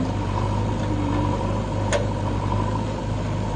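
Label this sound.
backhoe loader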